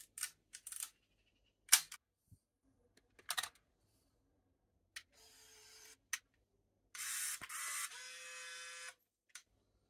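Clicks of a Konica Pop 35mm compact film camera's shutter and mechanism, several sharp clicks over the first few seconds. Then a Canon Epoca (Photura) motorized 35mm camera: a short whir, a shutter click, and its built-in motor whirring steadily for about two seconds.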